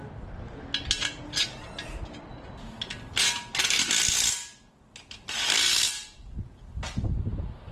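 A 3/8-inch cordless impact gun runs in two bursts of about a second each in the middle, lightly seating the bellhousing bolts. Metal clicks from bolts and tool handling come before them, and a few low knocks follow.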